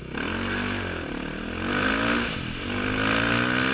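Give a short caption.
KTM EXC 530's four-stroke single-cylinder engine accelerating up through the gears. Its pitch climbs and drops back at each of about three shifts.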